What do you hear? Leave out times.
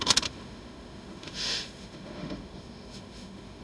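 A drink container being handled inside a stationary car.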